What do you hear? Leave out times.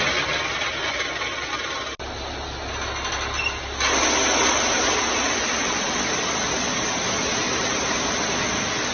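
A string of short cuts of vehicle and machinery noise, the sound changing abruptly several times.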